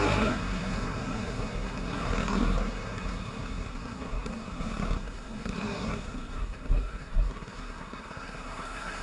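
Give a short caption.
Yamaha dirt bike engine revving up and down as it is ridden hard along a dirt trail, its pitch repeatedly rising and falling.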